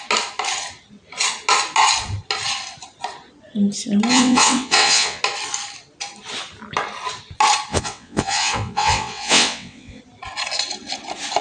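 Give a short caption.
Metal spoons scraping and clinking against each other and the mixing bowl in many short, irregular strokes, as honey is scraped off one spoon with another onto flour and mashed banana.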